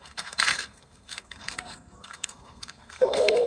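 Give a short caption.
Bear cub's claws scratching and clicking on tree bark as it clings to and slides down the trunk, in scattered short scrapes.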